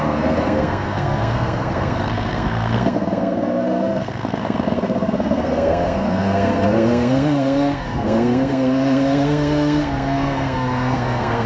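2005 Kawasaki KDX220R's two-stroke single-cylinder engine revving as the dirt bike is ridden, its pitch rising and falling with the throttle and dipping briefly about three and a half and seven and a half seconds in.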